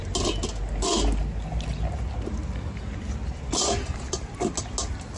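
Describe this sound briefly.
Belgian Malinois puppies moving about on a tiled floor: scattered soft scuffs and taps.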